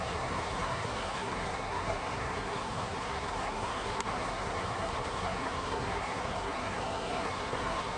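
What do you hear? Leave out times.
Cessna 172's piston engine and propeller droning steadily, heard inside the cabin on approach.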